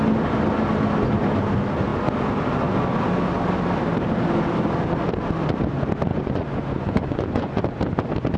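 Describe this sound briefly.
Jet boat running at speed on a river: a steady engine drone under the rush of water and wind buffeting the microphone.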